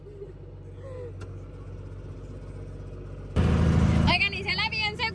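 Tractor engine running with a steady low hum, heard from inside the cab. About three and a half seconds in, a loud rushing noise cuts in for under a second, and voices follow.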